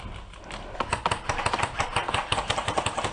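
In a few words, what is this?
clicks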